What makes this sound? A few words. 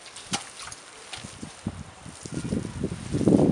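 watering can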